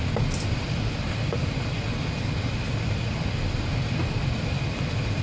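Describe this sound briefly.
Steady low rumble of cabin noise inside an Airbus A380 on the ground.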